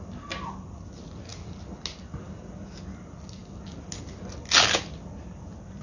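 Hook-and-loop fastener on a fabric mounting strap ripped apart once, a short, loud tearing rasp about five seconds in, after a few faint handling clicks and rustles.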